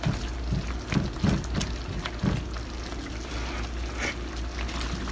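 A silicone spoon stirring thick creamy curry sauce in a nonstick frying pan: a run of soft wet strokes in the first two seconds or so. After that the sauce simmers with a few small bubble pops, over a steady low hum.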